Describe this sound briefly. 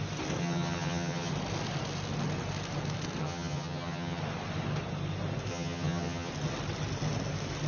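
Robotic arc welding: the steady crackling hiss of the welding arc over a continuous low electrical hum.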